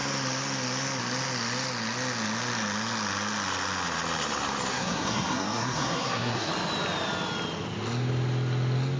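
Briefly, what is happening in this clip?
Diesel pulling tractor at full throttle, dragging a weight sled. Its engine note dips and recovers under load.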